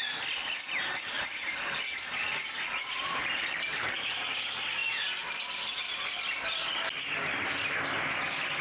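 Many caged birds, lovebirds among them, chirping at once: a dense, unbroken chatter of short, high chirps that rise and fall in pitch and overlap one another.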